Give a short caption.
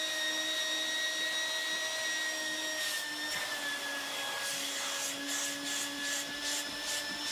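Vacuum cleaner running steadily with a whining motor tone, its nozzle worked over cloth car-seat upholstery.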